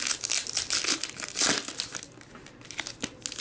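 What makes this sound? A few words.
card packs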